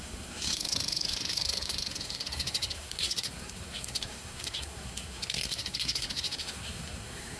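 Wood campfire burning, with scattered sharp crackles and pops over a low steady rumble. Twice a fluttering, pulsing hiss rises out of the fire, the first for about two and a half seconds, the second shorter near the end.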